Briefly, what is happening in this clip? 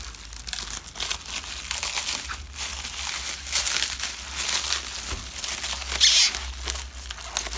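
Plastic bubble wrap crinkling and rustling as it is pulled off a headlight unit.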